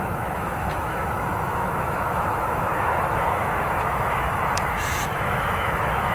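Distant rumble of a Boeing 747's jet engines, a steady noise that grows slightly louder near the end.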